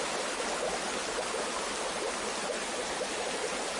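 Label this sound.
bath water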